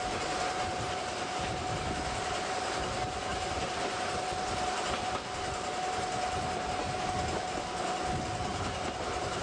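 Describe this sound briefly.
Narrow-gauge train hauled by an Mk45 diesel locomotive, heard from an open coach: a steady running noise of engine, wheels and track, with a steady whine throughout.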